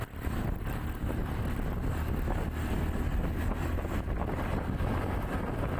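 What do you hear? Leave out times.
Wind rushing over the microphone of a motorcycle riding at road speed, with the engine and road noise underneath.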